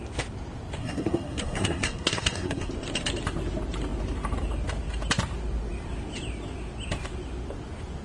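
A scooter rolling over a paved patio, its small hard wheels clicking and rattling irregularly over the paving joints above a steady low rumble.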